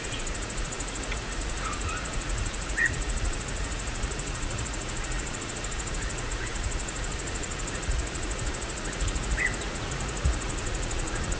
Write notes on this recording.
Arrábida during the day, cicadas, birds, distance traffic. DAT recording (DAP1) + MS setup (AKG C91/94)